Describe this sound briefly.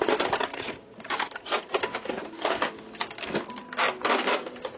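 Stone edge-runner mill: a heavy stone wheel rolling around a stone bed, crunching and crackling as it crushes dry granular material in dense, irregular clicks.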